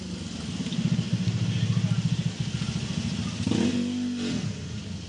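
A small engine, likely a motorcycle's, running steadily with a fast pulsing beat. It rises in pitch and falls back once about three and a half seconds in.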